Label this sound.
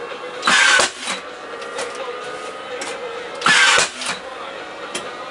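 motor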